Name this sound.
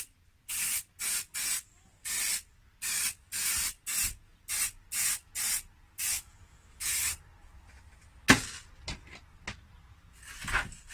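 brush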